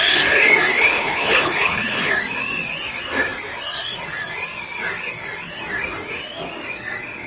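Brushless electric motor and geared drivetrain of a 1/10 HSP Brontosaurus RC monster truck, giving a high whine that rises and falls with the throttle while the tyres churn loose dirt. The sound is loudest about the start and fades as the truck climbs away up the hill.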